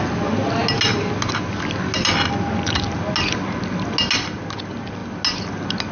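Metal spoon and fork clinking and scraping against a ceramic plate while stirring rice into soto broth. There are sharp clinks about every second, some in quick pairs.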